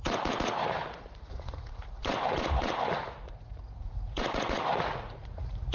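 IWI Zion-15 5.56 AR-15, fitted with a VG6 Gamma muzzle brake, fired in four quick strings of about three shots each, roughly two seconds apart, each shot with a short echo after it.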